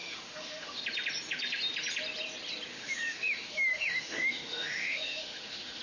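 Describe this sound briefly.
Birds chirping and trilling high up in the tree canopy.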